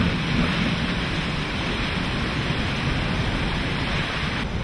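Hurricane-force wind and driving rain rushing steadily, with gusts buffeting the microphone into an uneven low rumble. The hiss drops abruptly near the end.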